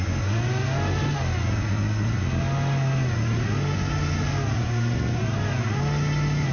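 An RC hovercraft's HP server fans running hard, their pitch repeatedly rising and falling as the throttle is worked, over a steady low hum.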